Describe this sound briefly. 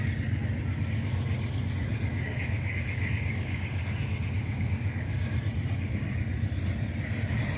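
Freight train cars rolling past on the rails in a steady rumble of wheels and steel.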